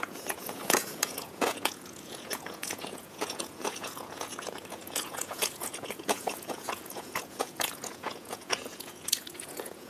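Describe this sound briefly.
Close-miked eating sounds of a person eating rice and fried prawns by hand: chewing and crunching with many short, sharp mouth clicks.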